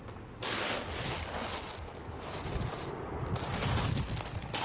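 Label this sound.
pebbles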